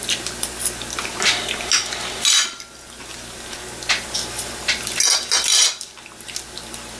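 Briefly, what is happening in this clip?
Metal forks clinking and scraping against plates as food is cut and picked up, with scattered small knocks.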